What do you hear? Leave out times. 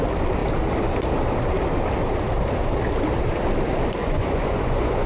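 Steady rushing outdoor noise, with a few short sharp clicks.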